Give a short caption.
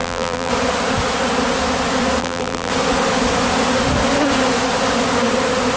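Steady dense buzzing of a large number of honeybees flying around stacked supers of extracted frames, cleaning out the leftover honey. A few short low thumps sit under the buzz.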